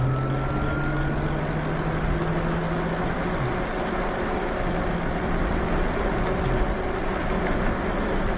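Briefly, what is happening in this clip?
Lyric Graffiti electric bike under way.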